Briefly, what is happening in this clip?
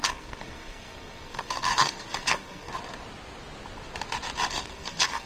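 Kitchen knife slicing a leek into thin rings on a plastic cutting board.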